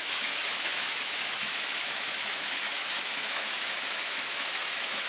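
Small waterfall pouring down through an opening into a rock cave: a loud, steady rush of falling water, with a brief dip just before the end.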